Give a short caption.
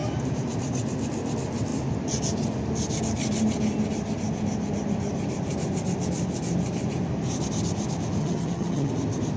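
Sandpaper rubbed by hand over the painted plastic front bumper of a Toyota Innova.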